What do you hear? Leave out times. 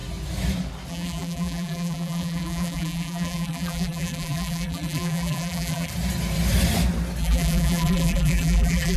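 Pickup truck engine running.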